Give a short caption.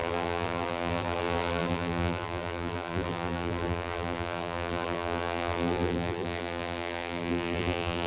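Muddy floodwater of a swollen river rushing steadily, a continuous noise of water with no pitch, with wind buffeting the microphone in uneven gusts.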